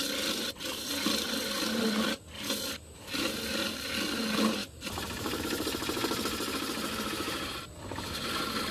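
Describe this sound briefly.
Wood lathe running while a turning tool cuts into the foot of a spinning juniper vase. The cutting comes in stretches with brief breaks: a shorter stretch early on.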